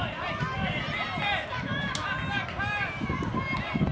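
Many voices talking at once, an overlapping chatter of players and sideline spectators with no single voice standing out, over a low rumble, and one short sharp click about two seconds in.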